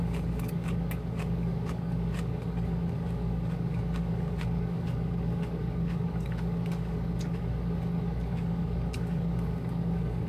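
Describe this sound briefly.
A steady low machine hum, like an air conditioner running, with scattered faint clicks and smacks of someone chewing a piece of jalapeno close to the microphone.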